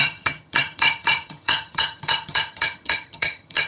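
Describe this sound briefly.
Kitchen knife chopping a crumbly solid bubble bar on a wooden cutting board, the blade striking the board through the broken pieces.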